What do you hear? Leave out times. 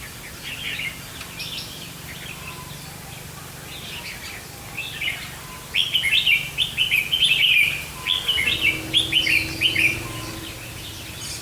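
Red-whiskered bulbuls singing in short, bright phrases, repeated many times with gaps between.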